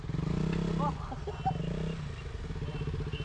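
Motorcycle engine running at a steady pitch that swells and eases, as the bike is ridden up a slope of loose brick rubble.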